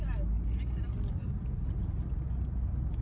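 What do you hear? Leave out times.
Steady low rumble of a car's engine and tyres heard from inside the cabin while driving, with a few brief snatches of voice over it.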